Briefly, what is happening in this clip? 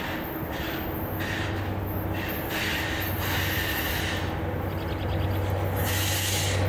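NJ Transit ALP-45DP dual-mode locomotive running on its diesel engines as it approaches on a curve. A steady low engine drone grows louder throughout, with short repeated bursts of high wheel-and-rail noise.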